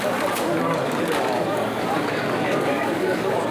Maybachufer, Berlin, Germany - Familiar Voices - 3rd June 2022
Familiar voices at the Neuköllner Wochenmarkt Maybachufer.
Deutschland, June 2022